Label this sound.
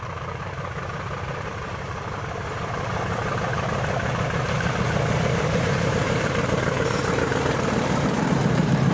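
diesel train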